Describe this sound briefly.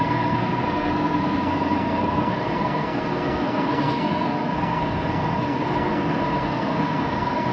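Vertical milling machine running steadily with a constant high whine, working on a Model T driveshaft.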